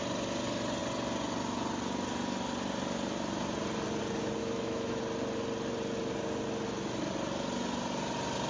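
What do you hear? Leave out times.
1988 Champion oil-less air compressor running steadily: a continuous, even mechanical drone with several steady hum tones.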